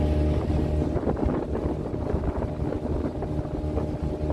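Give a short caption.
Speedboat engine running steadily at speed, a low hum with wind buffeting the microphone and water rushing past.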